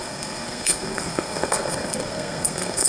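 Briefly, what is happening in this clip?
A few scattered sharp clicks and faint ticks as a small round container of putty is handled and its lid pried at.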